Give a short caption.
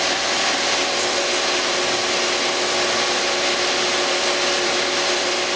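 Richpeace L1500 high-speed multi-head quilting machine running: a steady, even mechanical noise with a constant hum.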